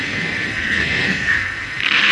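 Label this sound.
wind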